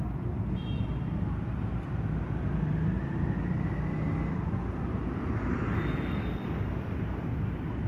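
Road traffic: engines of passing motorcycles and cars running over a steady low rumble, with a slowly rising whine in the middle and a few short high tones.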